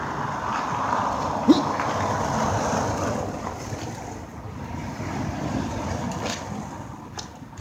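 Steady rushing outdoor background noise, with one sharp knock about one and a half seconds in.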